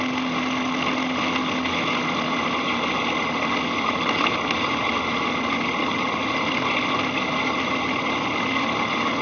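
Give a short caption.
Dune buggy engine running steadily while driving along a bumpy dirt track, with road and wind noise, heard from a camera mounted on the buggy's front.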